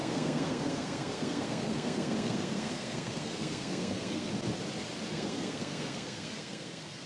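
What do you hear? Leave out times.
Steady rain.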